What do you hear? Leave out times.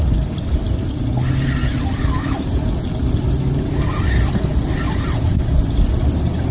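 Steady low rumble of wind and water around a small boat.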